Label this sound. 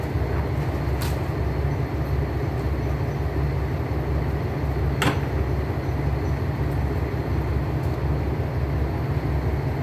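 diesel railcar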